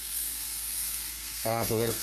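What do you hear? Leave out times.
A pat of butter melting in hot olive oil in a frying pan, sizzling with a steady hiss.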